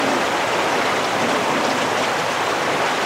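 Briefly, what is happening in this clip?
Steady outdoor rushing noise at night, even and without any rhythm.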